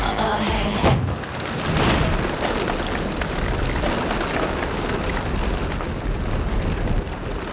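A sudden thud about a second in, then a flock of pigeons taking off, their wings flapping in a dense clatter that slowly thins out.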